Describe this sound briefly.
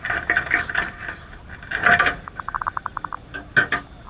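Zebra doves calling: loud, short cooing phrases a few times, with quick rattling runs of staccato notes between them, and scattered light clicks.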